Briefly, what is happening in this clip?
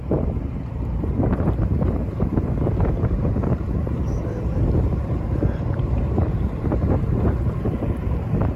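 Strong wind buffeting the microphone on an open boat at sea.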